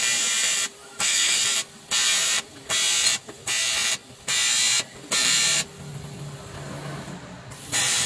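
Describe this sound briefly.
Electric arc welding on a torn diesel fuel tank, laid down in short stitches.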